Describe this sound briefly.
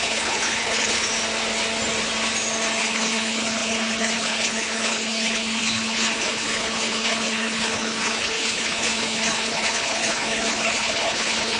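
Hydraulic waste-paper baler running: a steady machine hum with a few held tones over an even hiss.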